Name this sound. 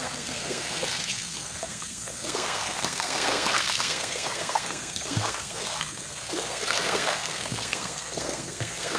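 waves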